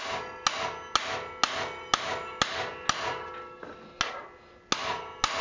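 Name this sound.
hand impact driver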